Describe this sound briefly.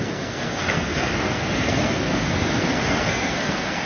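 Ocean surf breaking and washing up a sandy beach, a continuous rush that swells and ebbs as each wave comes in.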